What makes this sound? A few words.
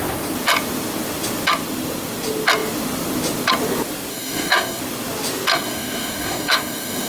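clock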